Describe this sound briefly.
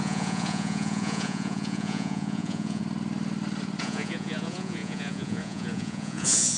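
Riding lawn mower engine running at a steady speed, fading slowly as the mower drives away.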